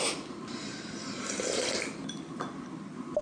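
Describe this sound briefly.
Close-up eating sounds: chocolate-covered pretzels bitten and chewed.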